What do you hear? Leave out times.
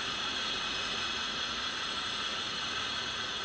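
Ship's engine-room machinery running: a loud, steady din of diesel engines with a constant high whine layered over it.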